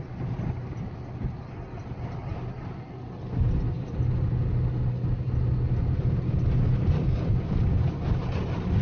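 Car engine and road rumble heard from inside the cabin while driving on a dirt road, a low steady hum that grows louder about three and a half seconds in.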